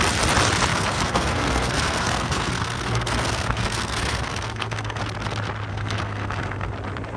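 Wind rushing over the microphone of a moving Yamaha TMAX maxi-scooter, with the engine's low steady hum underneath. The rush eases a little in the second half.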